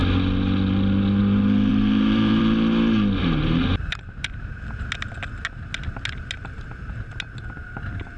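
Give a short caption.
Motorcycle engine running under way.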